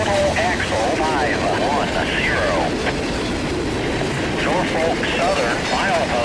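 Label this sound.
freight train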